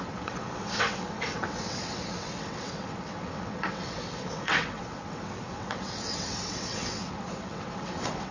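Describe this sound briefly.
Chalk drawing on a blackboard: faint scratchy strokes and sharp taps as lines and hatching are drawn.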